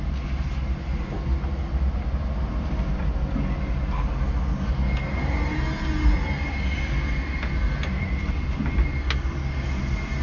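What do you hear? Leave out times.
5-ton electric forklift driving through the warehouse: a steady low rumble from the truck rolling over the floor, with a faint high electric-motor whine that comes and goes and a few light ticks and rattles.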